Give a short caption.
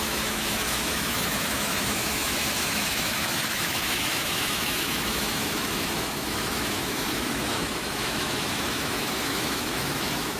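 Truck-mounted carpet extraction vacuum running: a steady rushing hiss of air and water being drawn through the hose.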